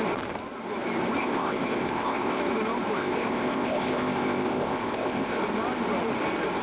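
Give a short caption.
Steady road and engine noise inside a moving car on a highway.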